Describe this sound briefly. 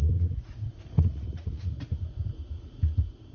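Low, irregular thumping and rumbling from a handheld camera being carried by someone walking.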